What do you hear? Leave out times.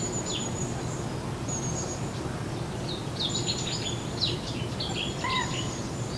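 Small birds chirping and twittering in short clusters over a steady outdoor hiss.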